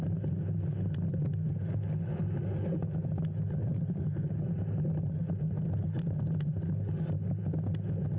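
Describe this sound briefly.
Steady low rumble of a moving road vehicle, engine and road noise, running evenly without change.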